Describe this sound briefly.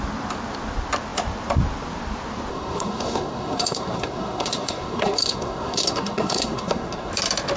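Ratchet spanner clicking as a screw is driven in, in short runs of rapid clicks on each back-stroke.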